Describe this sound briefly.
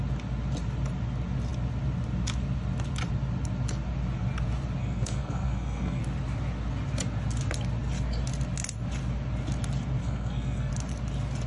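Soft slime being squeezed, pressed and folded by hand, with irregular little crackling pops and clicks as air pockets burst, over a steady low background hum.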